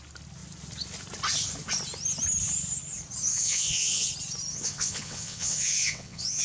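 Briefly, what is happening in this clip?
Long-tailed macaques screaming.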